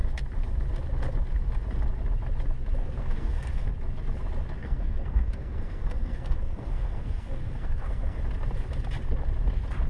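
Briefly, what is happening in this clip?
Opel Frontera 2.0 Sport driving slowly along a rutted dirt forest track: a steady low engine and drivetrain rumble, with scattered short knocks and rattles from the body and suspension over the bumps.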